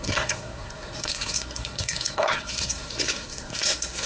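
Small cardboard juice boxes being pulled out of their plastic-wrapped multipack and handled: about five short crinkles and scrapes.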